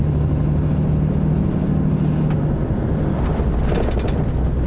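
Lorry's diesel engine droning steadily under road noise, heard from inside the cab, with a brief patch of light clicking about three and a half seconds in.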